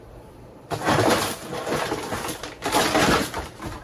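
Rummaging and handling noise, starting about a second in: a plastic zip-lock bag of 3D-printed blaster parts rustling, with the parts clicking inside as it is picked up.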